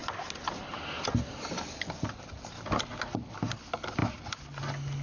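Small screwdriver prying and clicking against plastic clips and metal inside a car door's inner frame, a string of irregular sharp clicks and knocks as a stubborn safety stop is worked loose. A low steady hum comes in for about a second near the end.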